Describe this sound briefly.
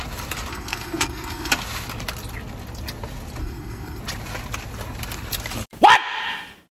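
Steady low hum of a car interior, with scattered crinkles and clicks of a paper food wrapper being handled.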